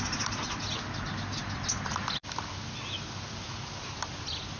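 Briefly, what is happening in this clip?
Outdoor ambience: a steady low hum with a few sharp clicks and faint high chirps.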